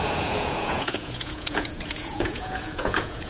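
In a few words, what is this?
escalator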